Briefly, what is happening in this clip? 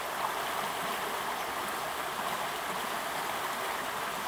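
Shallow, fast-flowing river rushing over rocks: a steady, unbroken rush of water.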